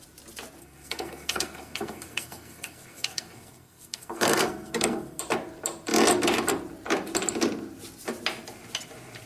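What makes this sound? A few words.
metal parts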